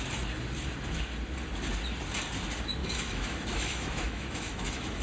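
Freight train rolling down a mountain grade, heard from on board an open flatcar: a steady, loud rumble and rattle of the cars, with irregular clatter from the wheels on the rails and a few short, faint high squeaks.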